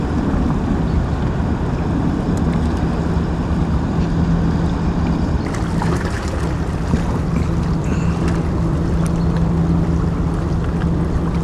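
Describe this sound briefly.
Steady low drone of a passing river vessel's engine over a constant wash of wind and water.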